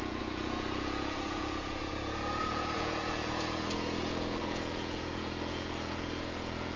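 Side-by-side utility vehicle's engine running steadily as it drives, a low even hum whose pitch shifts slightly about two and a half to three and a half seconds in.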